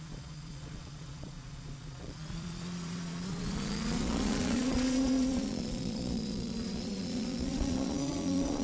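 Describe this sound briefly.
DJI F450-frame quadcopter's brushless motors and propellers, heard from its onboard camera. They start as a steady lower hum.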